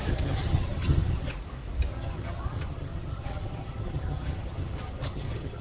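A steady high-pitched whine over a low rumble, with a few faint short clicks and one heavier low bump about half a second in.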